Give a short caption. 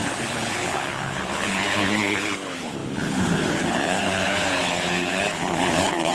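Dirt-bike engines revving hard as the bikes race on a dirt track, their pitch rising and falling with throttle and gear changes.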